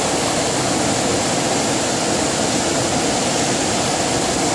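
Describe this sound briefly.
River water pouring over a low dam spillway into churning white-water rapids: a steady, loud rushing of falling water.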